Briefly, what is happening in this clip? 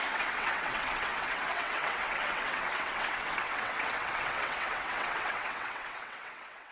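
Applause.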